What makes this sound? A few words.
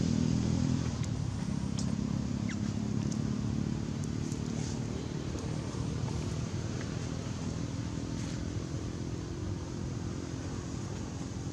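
vehicle engine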